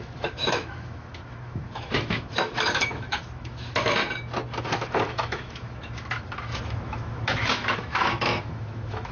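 Hard plastic items knocking and clattering against a clear plastic storage bin as they are handled and packed into it, in several irregular bursts of clicks and knocks. A steady low hum runs underneath.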